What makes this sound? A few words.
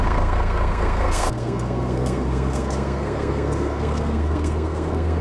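trolleybus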